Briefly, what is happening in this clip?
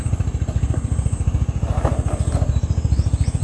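A small engine running steadily nearby with an even low throb, and a few faint clicks and rustles as bundles of long beans are handled.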